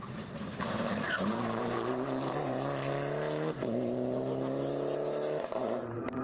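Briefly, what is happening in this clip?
Rally cars taken hard through a tight corner one after another, a Mitsubishi Lancer Evolution among them: engines revving up and falling away through gear changes, over and over. The sound cuts abruptly from one car to the next several times.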